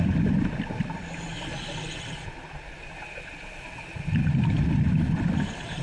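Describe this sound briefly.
Underwater sound.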